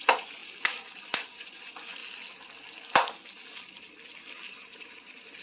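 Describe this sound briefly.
Chicken and potatoes sizzling in a nonstick frying pan as they are stirred with a spatula.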